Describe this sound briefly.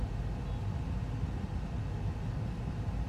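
Steady low rumble of a car moving in slow traffic, heard from inside the cabin, with brief horn toots from other vehicles now and then.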